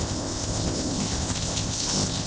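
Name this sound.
water spray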